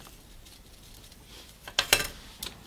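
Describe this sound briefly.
A small plastic zip bag crinkling and rustling as it is handled and opened, in two longer bursts with scattered small clicks between them.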